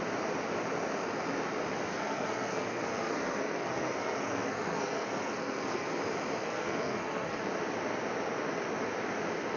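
Handheld gas torch burning with a steady hiss, its flame heating the blades of pruning shears red hot to sterilize them.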